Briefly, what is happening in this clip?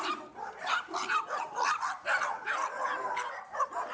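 Many kennelled dogs barking and yipping at once in a dense, unbroken chorus of overlapping calls.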